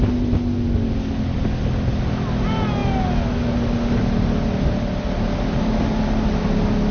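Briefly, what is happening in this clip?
A 175 hp outboard motor running at cruising speed with the boat planing.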